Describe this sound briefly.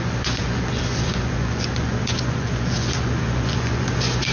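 A deck of cards being shuffled by hand: a handful of sharp clicks and a brief rustle as the cards are handled, over a steady low hum.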